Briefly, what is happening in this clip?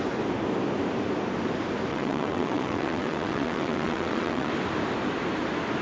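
Fast river water rushing steadily over rocks and through riffles.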